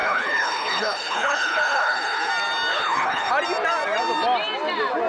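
Crowd of spectators talking and calling out at once, many voices overlapping. A long, steady high-pitched tone sounds through the middle.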